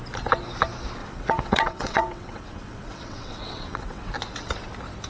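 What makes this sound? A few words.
handling noise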